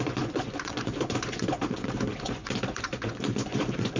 berlin, friedelstraße: hinterhof - the city, the country & me: backyard
melt water dripping from the roof
the city, the country & me: january 28, 2013
Berlin, Deutschland, European Union, 28 January 2013, 01:41